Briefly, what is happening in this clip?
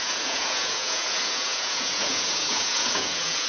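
Freshly washed rice frying and sizzling in hot oil in a pot, with a wooden spoon stirring and scraping through it in short clicks.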